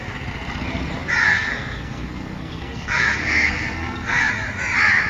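Crows cawing: short harsh calls repeated about six times, some in quick pairs.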